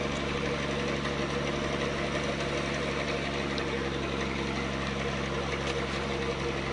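Engine of a river sand-dredging pump running steadily at a constant speed.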